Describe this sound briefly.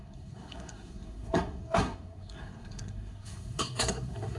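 Homemade wood lathe being set up with a square wooden blank: sharp knocks, mostly in pairs, as the blank is tapped into place between the centres.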